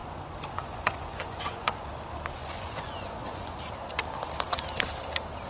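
Footsteps on a gravel driveway: faint, irregular small clicks of stones underfoot over a low steady background.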